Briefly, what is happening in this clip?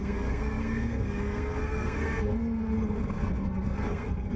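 TM 125 cc two-stroke kart engine at racing speed, heard from the driver's seat: its pitch climbs again and again and drops back as the kart accelerates and slows through the lap.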